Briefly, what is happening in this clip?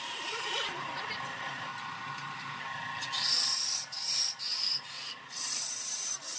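Wood lathe running with a steady motor hum while a hand-held turning tool cuts into a spinning log.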